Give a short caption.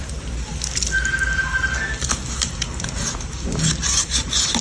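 Knife slicing and scraping through raw catfish flesh on a wooden chopping board: soft tearing and squishing with scattered light clicks as the blade works the fillet off the bone.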